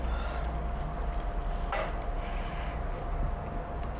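A light knock on the glass tabletop about one and a half seconds in, then a short hissing breath, over a faint steady room hum.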